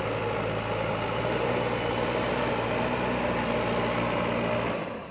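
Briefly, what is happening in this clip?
JCB backhoe loader's diesel engine running as the front loader bucket pushes soil, growing steadily louder.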